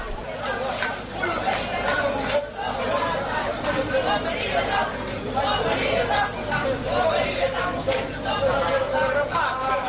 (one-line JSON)
{"title": "Gestosa, Vinhais (PT). after the concert, drunk people singing (A.Mainenti)", "latitude": "41.88", "longitude": "-7.15", "altitude": "713", "timezone": "Europe/Berlin"}